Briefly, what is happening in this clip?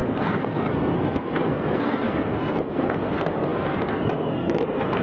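A continuous barrage of many distant fireworks and firecrackers going off across the city, a dense crackle full of sharp pops with no break.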